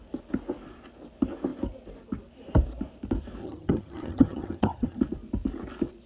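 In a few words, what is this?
mixing bowl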